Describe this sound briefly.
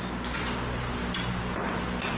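Scattered clunks and clicks of tools and metal parts being handled.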